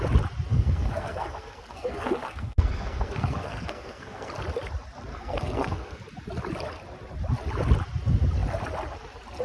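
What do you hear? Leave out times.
Bare feet wading through ankle-deep seawater, each step sloshing and splashing in a steady walking rhythm, with wind buffeting the microphone in low rumbles.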